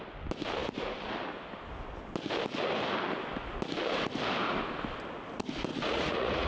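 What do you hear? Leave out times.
Golden Glow SP100 firework firing a long series of shots.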